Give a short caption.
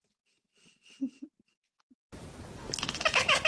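A tabby-and-white domestic cat chattering.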